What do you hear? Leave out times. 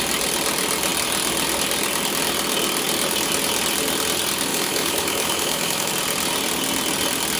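Power drill running steadily, boring a larger hole through a refrigerant pipe for a fitting with a somewhat dull bit.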